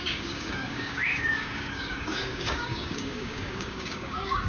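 Garden birds chirping in short calls, over a small wood fire crackling now and then in a folding camp stove, with one sharp crack about halfway through.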